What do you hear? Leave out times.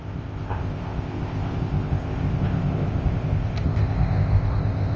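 Traffic noise.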